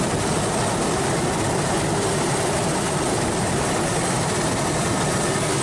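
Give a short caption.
Steady, dense engine noise of a rescue craft running during a night sea search.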